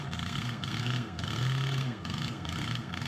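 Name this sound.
RC boat engine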